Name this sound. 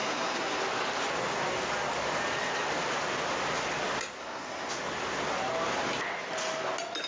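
car, dishes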